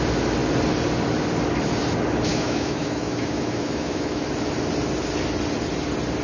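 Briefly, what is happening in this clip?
Paint spray gun on an air hose hissing steadily as it sprays paint, with a steady low hum underneath.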